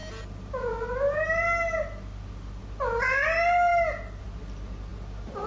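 Black cat meowing: two long drawn-out meows, each rising and then falling in pitch, followed by a shorter meow near the end.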